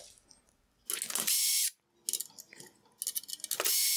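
Screwdriver backing out small T10 Torx screws from a headlight's plastic bezel, in three bursts of clicking and whirring, each about a second long or less.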